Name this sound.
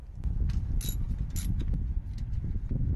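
metal parts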